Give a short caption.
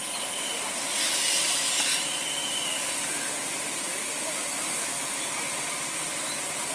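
Steady hiss and hum of an Indian ICF electric multiple-unit train standing at a platform.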